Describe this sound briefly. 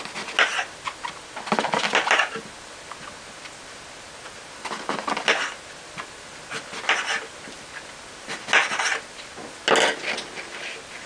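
A small kitchen knife cutting through eggplant and knocking on a cutting board.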